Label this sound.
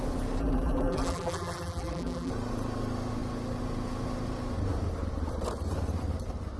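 motorcycle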